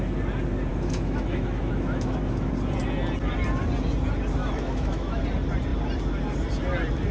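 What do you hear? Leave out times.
Indistinct voices of people talking over a steady low machine hum, with a few sharp clicks.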